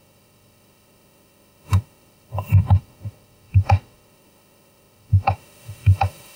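Computer mouse clicking: near silence at first, then about eight short, sharp clicks spread over the rest, several of them in quick pairs like double-clicks.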